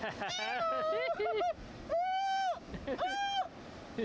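A high-pitched voice making wordless calls: a short run of wavering sounds, then two held high notes, the first just over half a second long, over a steady hiss of background noise.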